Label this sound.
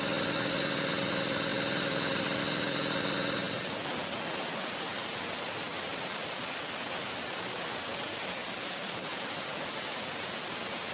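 stone saw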